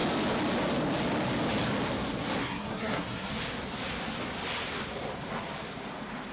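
F-35B Lightning II's single F135 turbofan jet engine at full power in a steep climb just after takeoff: a loud, dense rumble with a crackling edge, slowly fading as the jet pulls away.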